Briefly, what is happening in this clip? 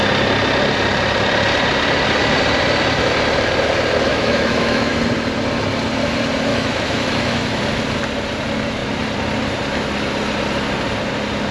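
BMW R 1250 GS Adventure's boxer-twin engine running steadily as the motorcycle rides along at road speed, with a constant rush of wind and road noise.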